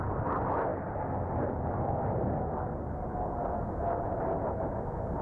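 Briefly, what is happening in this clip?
Jet noise from an F/A-18 Hornet's twin General Electric F404 turbofans in a fast flyby.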